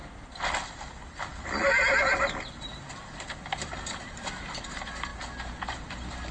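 Horses: one whinnies for about a second, about two seconds in, then hooves clop unevenly as the horses walk off.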